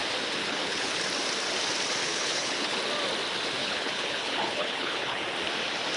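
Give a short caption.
Shallow rocky stream running, a steady rush of water over stones.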